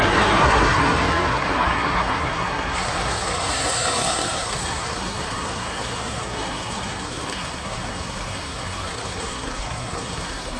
Berlin: Messpunkt Kottbusser Damm / Boppstraße - Klangvermessung Kreuzkölln ::: 08.05.2008 ::: 08:55
Berlin, Germany